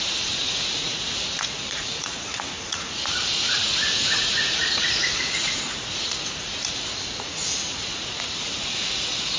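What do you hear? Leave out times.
Spoon clicking and scraping against the sides of a metal camp pan while stirring, in short clusters of clicks, over a steady insect drone that swells and fades in waves.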